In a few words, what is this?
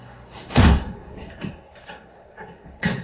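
windshield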